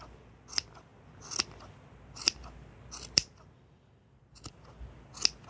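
Scissors snipping through yarn while trimming a pom pom: crisp, short snips about once a second, with a brief pause about three and a half seconds in.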